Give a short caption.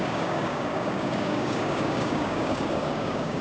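Steady wash of wind and sea water, with wind on the microphone.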